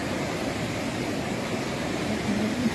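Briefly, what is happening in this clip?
Mountain river rushing over boulders: a steady, even wash of water noise.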